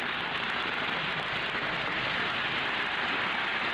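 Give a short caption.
Concrete mixer truck running with its drum turning as it discharges wet concrete down a chute: a loud, steady noise that does not let up.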